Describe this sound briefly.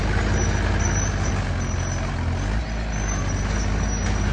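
Heavy diesel engines of a bulldozer and a dump truck running under load as they push rubble.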